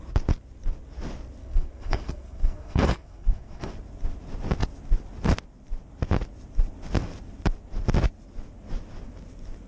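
Muffled, irregular thumps and knocks, about one to two a second, from a GoPro jostling on a walking cat's harness as it steps through grass; the loudest comes about two and a half seconds in.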